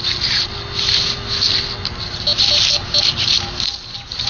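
Garrett AT Pro metal detector coil swishing back and forth through grass and dry leaves. From about halfway in come short detector beeps at two alternating pitches as the coil passes over a target, which reads 82-83.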